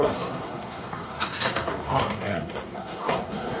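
Café table sounds: a few scattered light clinks of plates and cutlery over faint background voices.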